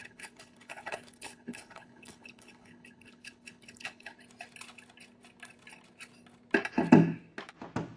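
Small steel bolts clicking and clinking against the metal housing of a gas forge as they are unscrewed and taken out, in quick irregular ticks. Near the end there is a brief louder, pitched sound.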